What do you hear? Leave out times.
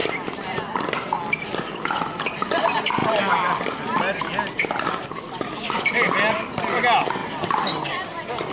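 Pickleball paddles popping against hard plastic balls in rallies on several courts at once, sharp pops coming irregularly throughout, over a steady hubbub of players and onlookers talking.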